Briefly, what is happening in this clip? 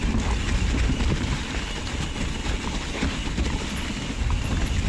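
Trek Remedy mountain bike riding down a wet trail: a steady rush of tyre and rolling noise with frequent clattering knocks as the bike rattles over rocks and roots.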